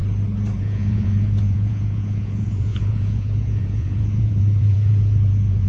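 A steady low mechanical hum that holds an even pitch throughout.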